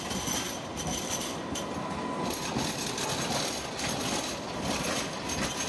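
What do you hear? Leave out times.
Sydney Light Rail trams rolling through a street junction on embedded track.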